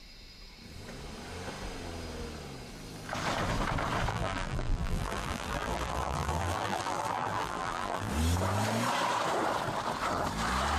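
A motor vehicle's engine accelerating, rising in pitch several times, over a steady rushing road or wind noise that grows louder about three seconds in.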